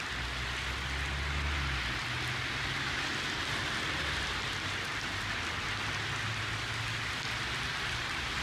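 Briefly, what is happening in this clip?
Heavy rain falling steadily on the road and pavement, with cars passing on the wet road and a low rumble that swells and fades as they go by.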